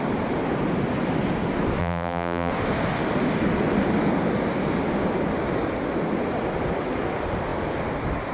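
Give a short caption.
Whitewater rapids of a river running high, rushing and churning loudly around a kayak.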